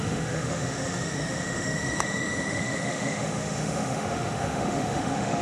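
Vehicle engine running steadily, with a thin whine that rises slowly over the first few seconds, like a 4x4 pulling up a sand dune. A single sharp click sounds about two seconds in.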